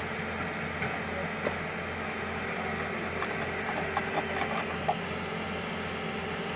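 Vehicle engine idling, a steady low hum, with a few faint light clicks about three and a half to five seconds in.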